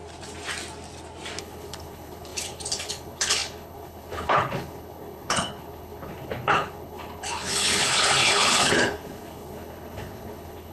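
Kitchen clatter: a few sharp knocks and clinks of kitchenware, the loudest about four and a half seconds in. Then a kitchen tap runs for about a second and a half and stops with a clunk.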